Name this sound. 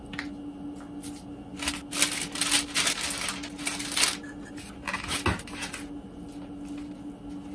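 paper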